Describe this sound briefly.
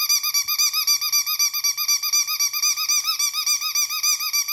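Green rubber chicken squeak toy being squeezed over and over, giving a loud, near-continuous wavering squeal at a steady pitch with a few short breaks. Soft low thumps from a jumping dog sound underneath.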